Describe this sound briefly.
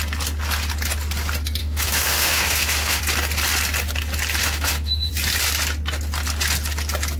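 Aluminium foil crinkling and crumpling in irregular bursts, with short pauses, as hands fold and press it around a rack of ribs.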